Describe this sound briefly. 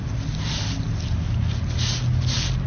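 A round shading needle in a manual microblading hand tool tapping pigment into practice skin by the soft-tap method: a quick, even run of light ticking taps.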